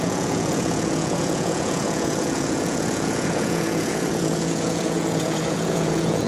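An engine running steadily at one unchanging pitch, a constant low drone.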